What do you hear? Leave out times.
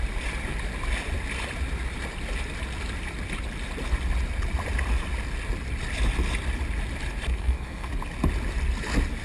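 River water rushing and splashing around a plastic kayak as it runs shallow riffles.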